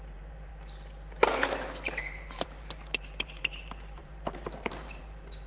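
Tennis ball handling on an indoor hard court: a loud sharp hit about one and a half seconds in, then an irregular string of ball bounces and taps mixed with short high squeaks, thinning out near the end.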